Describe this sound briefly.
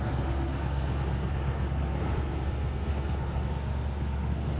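Scania R500's V8 diesel engine running steadily, heard from inside the truck's cab.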